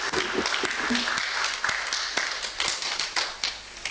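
Audience applause dying away, thinning from steady clapping to a few scattered single claps near the end.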